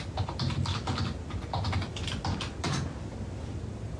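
Typing on a keyboard: a quick run of irregular key clicks lasting about three seconds, then a pause and one more click near the end.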